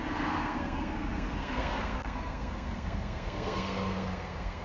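Steady engine and tyre noise heard from inside the cabin of a moving car, with a brief low hum about four seconds in.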